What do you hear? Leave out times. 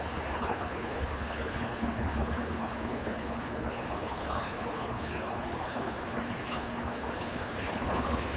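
Shinkansen 700 series train rolling past a station platform: a steady rumble of wheels and running gear with a faint hum.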